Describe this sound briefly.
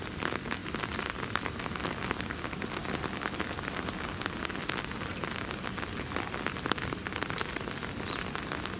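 Steady rain falling.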